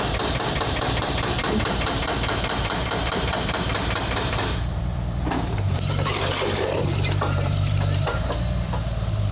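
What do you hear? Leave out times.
An excavator's hydraulic breaker hammering a concrete bridge railing in rapid, evenly repeated blows, over the excavator's steady engine.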